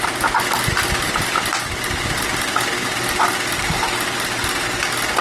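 Light clicks and taps of wooden and metal parts being handled and fitted onto a Skilsaw circular saw motor's shaft, over a steady hiss, with a sharper click near the end.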